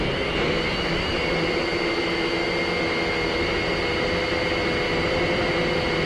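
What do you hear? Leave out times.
Syma X5SC toy quadcopter's four small electric motors and propellers, heard close up from its own onboard camera: a loud, steady whine of several tones, drifting slightly in pitch as the throttle changes in flight.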